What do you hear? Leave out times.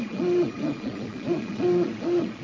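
Anet A8 3D printer's stepper motors singing as the print head moves back and forth laying down infill.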